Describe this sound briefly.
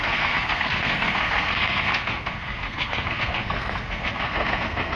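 JR East's E001 Train Suite Shiki-shima cruise train running past on the rails.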